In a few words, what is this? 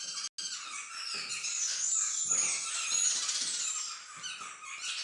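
bird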